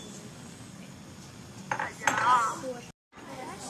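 A light clink about two seconds in, then a brief high, wavering voice over a steady low hiss; the sound drops out completely for a moment near the end.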